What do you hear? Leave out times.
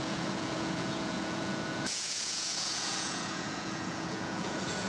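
SEPTA electric multiple-unit commuter train cars moving slowly past, with a steady electrical hum of several fixed whining tones.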